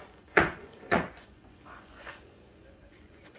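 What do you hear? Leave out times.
Cats wrestling on a hardwood floor: four dull thumps in two pairs as their bodies hit the boards.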